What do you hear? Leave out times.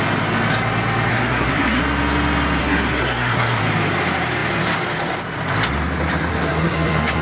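Farm tractor engine with its exhaust pipe cut short, running steadily, heard from the cab.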